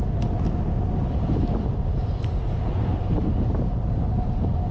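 Wind buffeting the microphone of a camera riding along on a moving bicycle, a steady low rush, with a thin steady whine and a few sharp ticks and rattles from the bike.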